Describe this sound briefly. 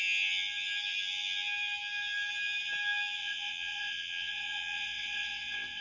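Home fire alarm system in alarm: its horns and sounders running steadily together.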